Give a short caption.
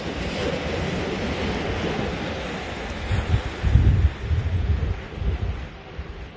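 Wind buffeting the microphone over the wash of surf on rocky shore.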